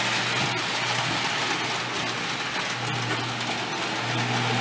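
Marx Trains O-27 tinplate electric toy train running on three-rail track: a steady hiss of wheels on the rails with a low electric hum that swells and fades as it goes.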